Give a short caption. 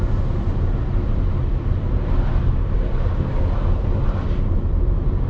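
Steady low rumble of a road vehicle on the move, recorded on board.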